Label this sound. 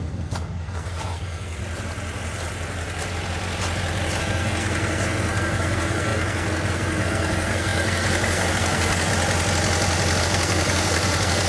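car engine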